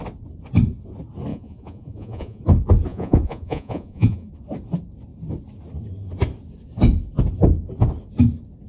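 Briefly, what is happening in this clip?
Carpet being trimmed and tucked into the gap along the baseboard with hand tools: repeated scraping, rubbing and short sharp knocks.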